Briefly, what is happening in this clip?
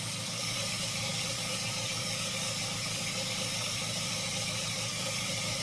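Belt grinder running steadily, an even hum with hiss.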